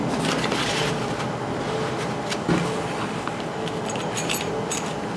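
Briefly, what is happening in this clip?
A few light clicks and metal clinks from a small model glow engine being handled and set down, over a faint steady hiss.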